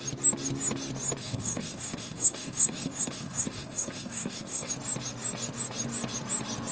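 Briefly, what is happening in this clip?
Handheld piston air pump worked in quick, even strokes, each one a faint rasping puff of air, pumping up an inflatable airbed.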